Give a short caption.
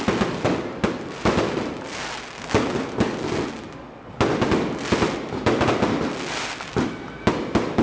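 Fireworks display: a near-continuous run of bangs and crackling from aerial shells bursting overhead.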